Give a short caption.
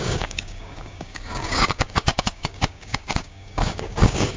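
Close-up bites into fluffy freezer frost.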